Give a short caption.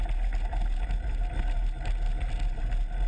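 Mountain bike riding a dirt trail, heard on a GoPro's microphone: a steady heavy low rumble of wind and ride noise, with scattered clicks and knocks as the bike rattles over bumps.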